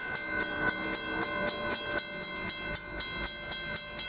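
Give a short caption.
Grade-crossing warning bells ringing.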